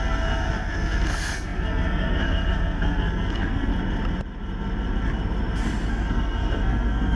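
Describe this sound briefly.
Class 66 diesel-electric locomotive passing slowly, its two-stroke V12 diesel engine running under a thin, high squeal of wheels on the rails that slowly rises in pitch, with a few brief hisses.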